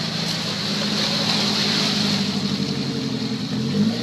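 Small 4x4's engine running steadily under load with a rushing hiss that swells about two seconds in; the revs begin to climb near the end.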